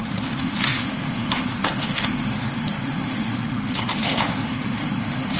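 Scattered small clicks and short scrapes as a metal putty knife is worked against a hard edge, over a steady low hum.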